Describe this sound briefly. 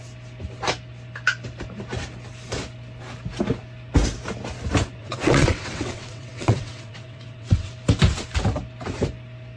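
Cardboard box being handled and opened: irregular knocks, taps and clicks, with a couple of longer scraping, rustling stretches, over a steady low hum.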